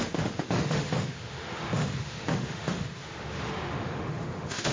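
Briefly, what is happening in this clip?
A rapid barrage of fireworks shells firing, heard close up at the firing line.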